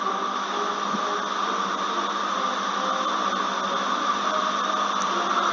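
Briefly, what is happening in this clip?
Steady background hiss with a faint hum underneath, unchanging throughout, with no distinct events.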